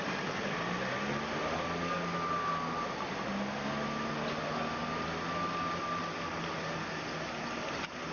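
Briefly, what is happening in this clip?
Outdoor city ambience: a steady hum of traffic and people in a pedestrian square.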